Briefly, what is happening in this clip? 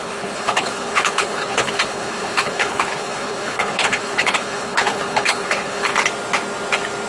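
Typing on a computer keyboard.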